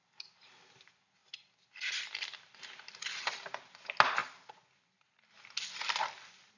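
Pages of a picture book being turned by hand: a few faint clicks, then several bursts of paper rustling and flapping, the loudest about three and a half seconds in.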